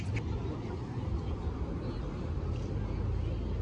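Wind rumbling on the phone's microphone at the beach, a steady, low, uneven rumble.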